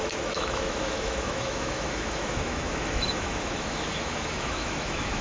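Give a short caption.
Camera shutter clicks over steady outdoor ambience.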